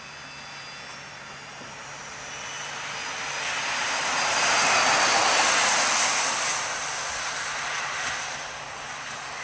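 Electric paratransit shuttle bus driving past at close range: its motor whine and tyre noise on the concrete grow as it approaches, are loudest as it passes about four and a half to five and a half seconds in, then fade as it drives away.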